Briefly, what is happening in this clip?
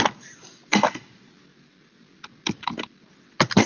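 Computer keyboard typing.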